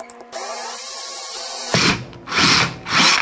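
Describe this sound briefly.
Bosch cordless drill drilling through thin aluminium sheet.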